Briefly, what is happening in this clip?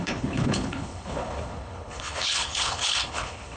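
Scattered clicks and knocks of a cordless driver and pipe fittings being handled and snugged onto a Turbo 400 transmission case.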